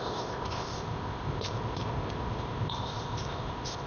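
Hands mixing ground meat in a stainless steel bowl: soft squishing with a few scattered light clicks against the bowl, the sharpest a little under three seconds in.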